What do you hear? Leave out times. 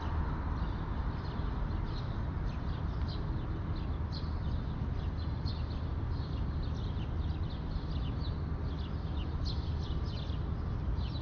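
Birds chirping many times over a steady low city rumble.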